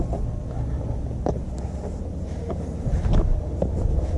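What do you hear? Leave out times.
Wind rumbling on the microphone, with scattered taps and scuffs from a hiker's steps and handholds on rock.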